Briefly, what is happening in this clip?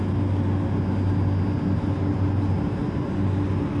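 Inside a Tokyu 3020 series commuter train car as it starts off.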